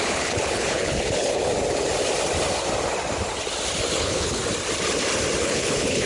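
Sea surf: waves breaking and washing up the beach in a steady rush, with one wave crashing louder about a second in.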